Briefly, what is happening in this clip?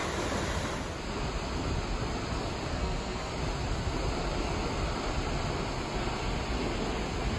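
Vernal Fall, a 317-foot waterfall, crashing into its plunge pool: a loud, steady rush of falling water.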